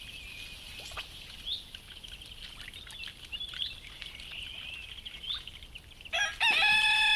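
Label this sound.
rooster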